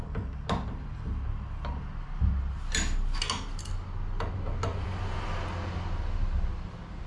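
Metal clinks and taps of a hand wrench against a brass fitting on a brake pressure protection valve clamped in a bench vise, half a dozen sharp separate clicks over a steady low hum.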